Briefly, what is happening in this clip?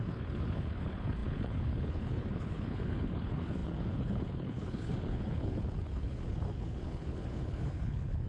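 Wind buffeting the camera microphone on a moving motor scooter, a loud, steady rumble with the scooter's small engine running underneath.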